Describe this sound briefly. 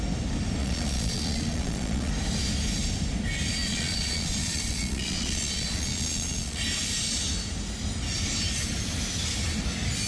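Freight train cars rolling past at speed: a steady low rumble of steel wheels on rail, with high-pitched metallic squealing that comes and goes through most of the passage.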